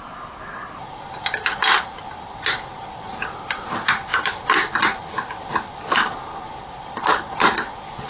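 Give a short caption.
Hard plastic parts of a model car clicking and tapping against each other as they are handled and fitted together, in irregular sharp clicks.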